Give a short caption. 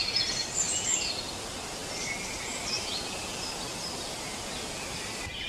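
Outdoor ambience of many songbirds singing at once, with quick chirps and trills over a steady background hiss.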